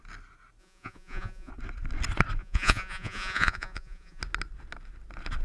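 Close handling noise on a foam RC airplane that carries the microphone: scraping, knocking and clicking as it is moved and lifted off the snow, with no motor running. Near the end, footsteps crunch in snow as it is carried.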